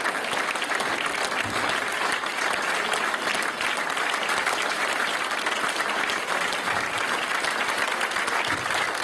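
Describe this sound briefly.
A large audience clapping together: dense, sustained applause that holds at a steady level throughout.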